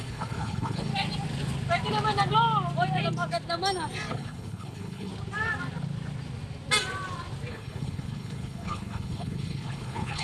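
Busy street-market bustle: a steady low rumble of vehicle engines and traffic under people talking and calling out, the voices loudest between about two and four seconds in. A sharp knock sounds about seven seconds in.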